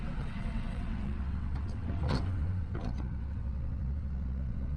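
Kobelco SK75UR mini excavator's diesel engine running steadily while the machine works on a test run after repair. A sharp knock comes a little over two seconds in, followed by a weaker one.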